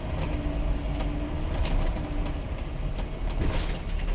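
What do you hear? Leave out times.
Interior sound of a Scania N94UD Omnidekka double-decker bus on the move.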